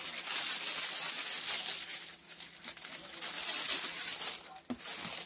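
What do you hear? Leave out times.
Clear plastic packaging bag crinkling and rustling as it is pulled off and around a plastic action figure.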